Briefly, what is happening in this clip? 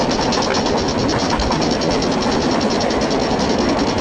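Ride-on miniature railway train running along the track: a fast, even, rhythmic clatter of the locomotive and its wheels on the rails.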